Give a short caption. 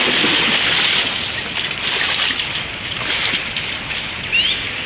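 African elephants wallowing in a mud hole: irregular wet sloshing and splashing of mud and water as they roll and shift in it, over a steady high hiss.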